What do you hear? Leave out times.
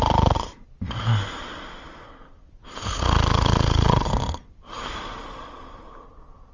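A person snoring.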